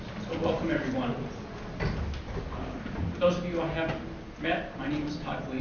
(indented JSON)
{
  "title": "neoscenes: before Memorial",
  "date": "2012-01-21 13:50:00",
  "description": "Memorial for Garrison Roots",
  "latitude": "40.01",
  "longitude": "-105.27",
  "altitude": "1646",
  "timezone": "America/Denver"
}